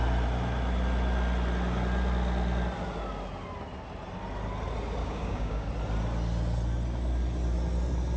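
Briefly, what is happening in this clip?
Heavy diesel semi-truck engine running with a deep, pulsing rumble.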